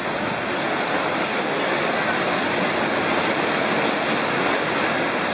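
Water rushing and splashing steadily as it cascades over a concrete fish-ladder step.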